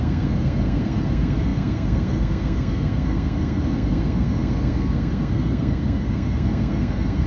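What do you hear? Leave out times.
Steady cabin noise inside a Boeing 737-900: an even low rumble with a few faint, steady whining tones above it.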